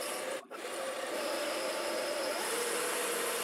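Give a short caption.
Metal lathe running, its cutting tool working a spinning brass rod.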